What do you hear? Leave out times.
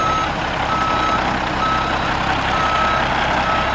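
Diesel truck (Cummins LTA10 straight-six) running.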